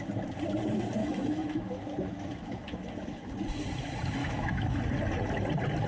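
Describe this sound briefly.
Scuba regulator breathing underwater.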